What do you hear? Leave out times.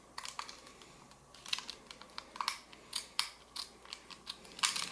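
Irregular clicks and scrapes of a small precision screwdriver working at a tight screw in the plastic body of a TrackMaster toy engine, with the plastic toy being handled.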